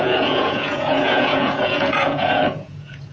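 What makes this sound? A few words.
spoon stirring pot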